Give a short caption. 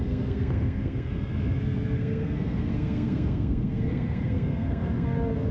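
Sport motorcycle engine running at highway cruising speed, with heavy wind rushing over the microphone. The engine note holds steady.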